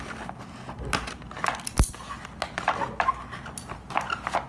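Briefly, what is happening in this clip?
Cardboard and plastic toy packaging being handled and cut with scissors: scattered snips, clicks and rustles of card and plastic.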